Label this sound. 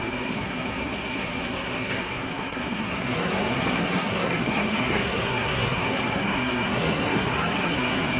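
machine hum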